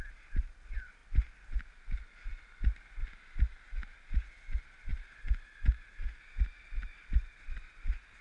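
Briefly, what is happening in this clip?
Running footfalls jolting the camera the runner carries.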